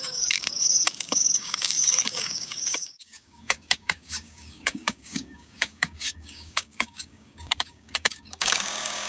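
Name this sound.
insect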